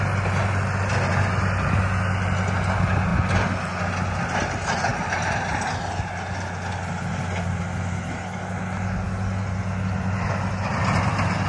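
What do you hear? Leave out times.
John Deere tractor running steadily while driving a rotary cutter (bush hog) through the grass and brush, a constant low engine drone.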